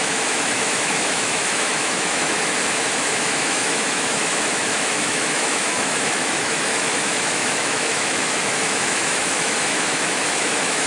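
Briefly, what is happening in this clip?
Steady rush of a small waterfall pouring into a pool close by, an even, unbroken roar of falling water.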